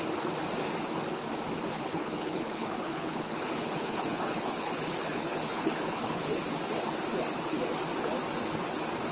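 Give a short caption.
Shallow rocky river running steadily: a constant rush of water over stones.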